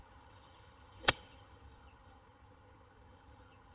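An iron striking a golf ball off the tee: a single sharp click about a second in.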